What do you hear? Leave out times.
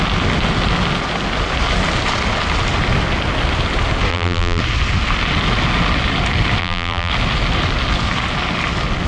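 Steady rushing noise with a fluttering low rumble: wind buffeting the microphone of a camera on a moving bicycle.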